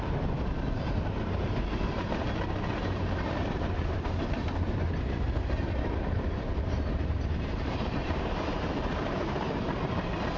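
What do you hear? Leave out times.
Freight train's boxcars and tank cars rolling past: a steady low rumble of steel wheels on rail, with the wheels clicking over rail joints.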